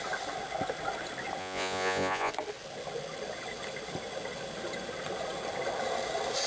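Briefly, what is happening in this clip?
Scuba breathing heard underwater: a steady rush of regulator exhaust bubbles.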